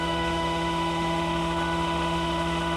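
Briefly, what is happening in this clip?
Flatbed tow truck's engine and hydraulics running steadily while the bed is tilted and slid back.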